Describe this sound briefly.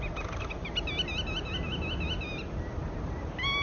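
Black-tailed godwits calling: quick runs of repeated wavering calls in several bursts.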